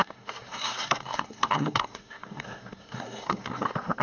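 Handling noise of a small camera being moved and set down on wooden boards: irregular clicks, knocks and rubbing, the sharpest knocks about one and two seconds in.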